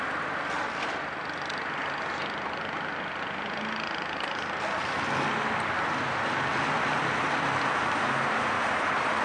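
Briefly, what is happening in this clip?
An engine running with a low hum that slowly drifts down in pitch, over a steady rush of outdoor noise.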